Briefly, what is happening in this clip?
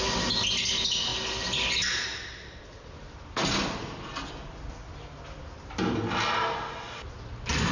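Cordless drill boring into stainless steel.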